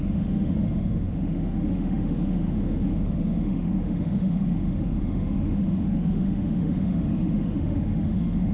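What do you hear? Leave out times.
Boeing 767-300ER engine and airflow noise heard inside the passenger cabin beside the wing: a loud, steady low rumble that does not change.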